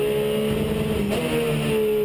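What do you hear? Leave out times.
Race car engine heard from inside the cockpit under hard track driving, its note climbing steadily as the car accelerates and falling away on lifts and gear changes, several times over.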